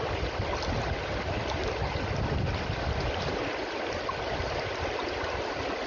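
Shallow, clear river running over a pebble bed, a steady rush of water through the riffles.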